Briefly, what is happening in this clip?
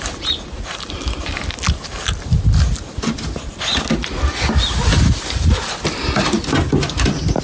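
A puppy's claws clicking and pattering on wooden deck boards as it moves about and mouths plush toys, with scattered taps and faint short high chirps.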